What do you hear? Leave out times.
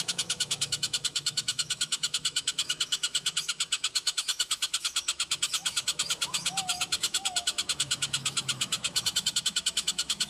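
Oriental dollarbird (tengkek buto) giving its harsh, rapid rattling cackle, a fast steady pulsing that runs on continuously.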